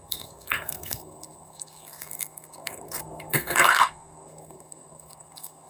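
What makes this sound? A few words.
slime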